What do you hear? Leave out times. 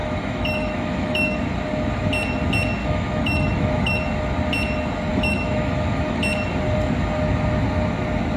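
Touchscreen control panel of an automatic coaxial cable stripping machine beeping as keys are pressed.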